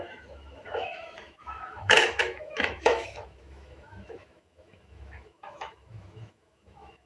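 Lever-arm guillotine paper cutter in use: a quick run of four sharp clacks and cuts a little over one and a half seconds in, then lighter clicks and paper rustling as sheets are slid about on the cutter board.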